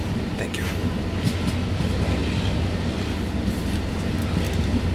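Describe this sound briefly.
Steady low rumble of a moving passenger train heard from inside a compartment, with scattered clicks and knocks.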